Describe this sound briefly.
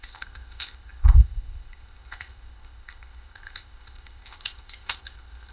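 Small clicks and taps of hard plastic and diecast armor parts as a sixth-scale Hot Toys Iron Man Mark V figure is handled and its forearm and hand are fitted.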